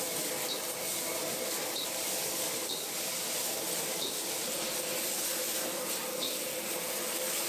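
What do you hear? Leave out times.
Vegetables sizzling as they are stir-fried and tossed in a wok over a high gas flame.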